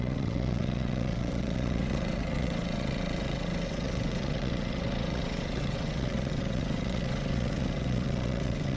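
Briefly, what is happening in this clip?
Quad bike (ATV) engine running steadily as it is ridden over snow, heard from on the machine.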